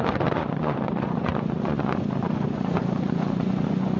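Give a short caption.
Motorcycle engine running steadily on the move, under wind and road noise.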